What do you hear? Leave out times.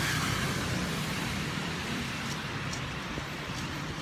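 Street traffic noise: a steady rumble of passing road vehicles.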